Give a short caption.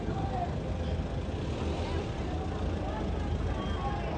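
City street traffic at night: a steady low rumble of cars on the road, with faint distant voices over it.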